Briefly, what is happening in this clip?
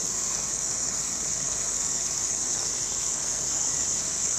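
A 50-tonne mobile crane truck's diesel engine running as the truck moves slowly up a dirt track, under a steady high-pitched hiss.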